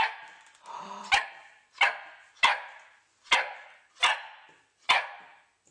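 Old English Sheepdog puppy barking for its food: about seven sharp yaps in a row, a little under a second apart.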